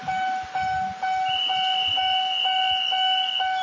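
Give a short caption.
Railway level-crossing warning alarm ringing with a steady, rapid pulse.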